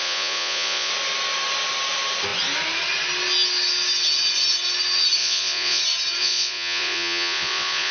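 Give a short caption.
Table saw running.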